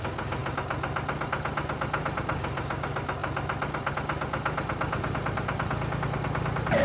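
Tractor engine idling with a rapid, even knocking beat of about ten pulses a second over a low hum. It cuts off suddenly shortly before the end.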